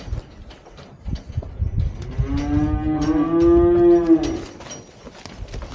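One of the cattle moos once, a single long call starting about two and a half seconds in and lasting some two seconds, rising slightly in pitch and then falling. Scattered short clicks and knocks come before and after it.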